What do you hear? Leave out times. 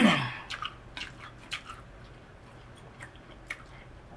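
Corn on the cob being bitten and chewed close to the microphone: kernels crunch and pop off the cob amid wet chewing.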